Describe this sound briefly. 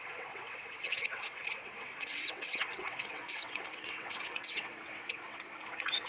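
A bird chirping in three bouts of quick, high repeated notes.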